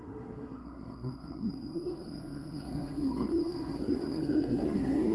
Soundscapes > Urban
final tram 34
tram, hervanta